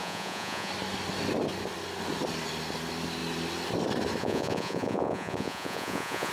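Diesel engine of a 2004 Peterbilt 330 fire tanker driving off, a steady low drone. About three and a half seconds in, gusts of wind buffet the microphone with a run of irregular crackling thumps that cover the engine.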